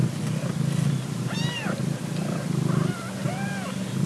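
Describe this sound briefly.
Mother cat purring faintly and steadily while tending her newborn kittens.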